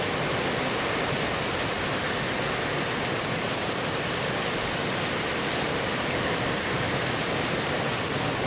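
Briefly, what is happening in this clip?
Heavy downpour: dense, steady rain hiss.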